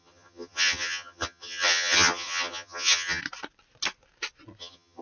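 Paper pages of a picture book being turned and handled: rustling and crinkling, with a few sharp clicks.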